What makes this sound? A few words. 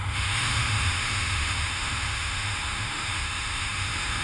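wind noise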